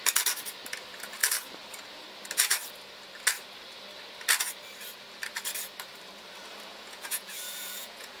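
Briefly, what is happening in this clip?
Light metallic clicks and clinks of hand tools and gate hardware being handled at a wooden gate's lock and bolts, irregular and scattered throughout.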